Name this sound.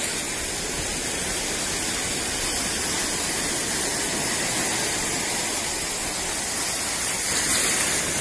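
surf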